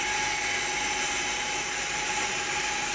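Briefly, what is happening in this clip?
WoodMaster WM-412 four-sided planer-moulder with four cutter heads running and planing boards: a steady loud machine noise of spinning cutters and motor, with a steady whine running through it.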